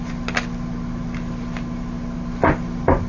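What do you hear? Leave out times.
A tarot deck being shuffled by hand.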